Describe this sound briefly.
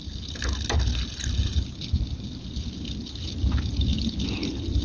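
Small birds chirping in short runs of quick falling notes over a loud, uneven low rumble.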